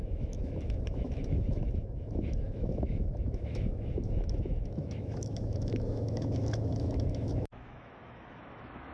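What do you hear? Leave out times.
Rumble and rattling clicks of a loaded gear cart rolling over wooden pier planks, heard from a camera riding on the gear.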